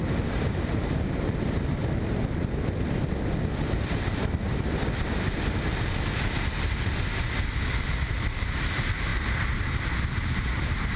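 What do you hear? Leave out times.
BMW R1150 GS boxer-twin motorcycle cruising steadily at highway speed. The engine's drone is mixed with wind rush and road noise.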